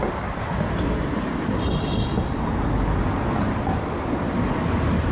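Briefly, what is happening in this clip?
City street traffic noise: a steady rumble of passing vehicles.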